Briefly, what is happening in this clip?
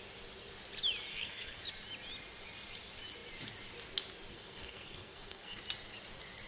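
Small wood-stick fire crackling under a miniature brass pot, with scattered sharp clicks as a small spoon stirs the rice. Birds chirp now and then in the background.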